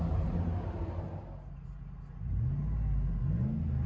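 2005 Dodge Dakota's 4.7L Magnum V8 through a dual exhaust with a Jones JFP glass pack and no resonator, dropping back to idle and then revved twice in quick succession.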